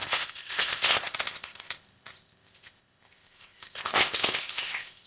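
Small clear plastic zip bags of round diamond-painting drills crinkling as they are handled, in two spells with a quiet pause of about two seconds between them.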